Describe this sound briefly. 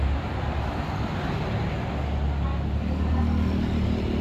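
Road traffic on a city street.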